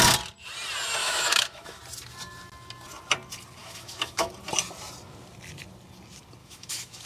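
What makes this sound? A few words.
impact wrench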